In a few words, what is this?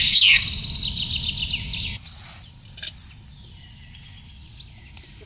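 bird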